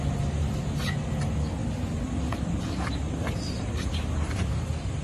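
Steady rumble of city traffic with a vehicle engine droning, and several short sharp clacks, the strongest about halfway through, from the sparring sticks striking.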